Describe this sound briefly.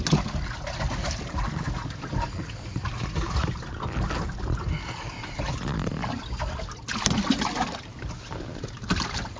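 Water trickling and splashing in a bass boat's livewell as a bass moves in it.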